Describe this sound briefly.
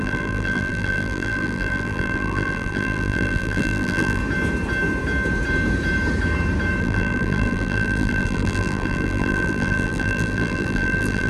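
Freight cars of a Union Pacific manifest train rolling past close by.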